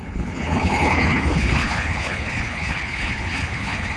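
TGV Duplex double-deck high-speed train passing through the station at speed without stopping. Its rushing noise builds over about the first second, then holds steady with a deep rumble underneath.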